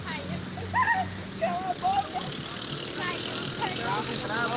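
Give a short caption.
Scattered voices over street traffic.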